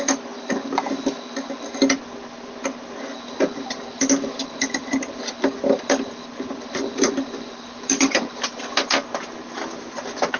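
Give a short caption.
Scattered light metal clicks and taps as a steak knife and the sharpener's clamp are handled, the knife flipped over and unclamped.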